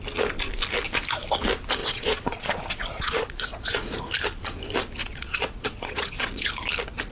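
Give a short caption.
Close-miked chewing of salmon sushi: wet, irregular mouth clicks and smacks that go on throughout.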